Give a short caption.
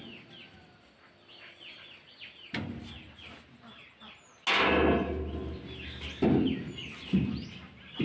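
Irregular metal knocks and rattles from the Surya thresher's sheet-metal feed hopper being handled.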